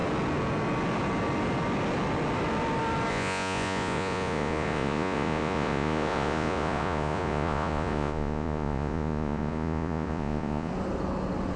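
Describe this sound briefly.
Motorcycle engine under way over steady wind rush: the revs hold low.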